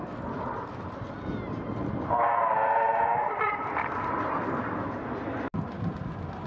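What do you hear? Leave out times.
Steady jet roar from a formation of BAE Hawk jets of the Red Arrows flying a smoke display.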